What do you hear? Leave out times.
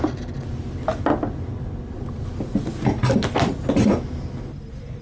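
Scattered sharp knocks and clinks.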